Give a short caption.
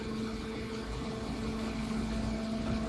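Hydraulic scrap metal baler's electric-motor pump unit running with a steady mechanical hum at a constant pitch.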